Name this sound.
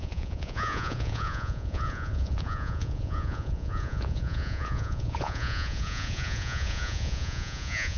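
crow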